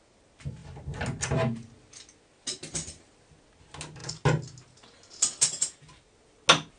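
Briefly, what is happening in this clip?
Steel bar clamps being loosened and taken off a glued wooden workpiece: metal clinking and rattling of the sliding jaws and bars with knocks of wood, in about ten short bursts.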